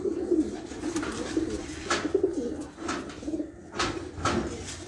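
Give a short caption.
Domestic pigeons cooing steadily.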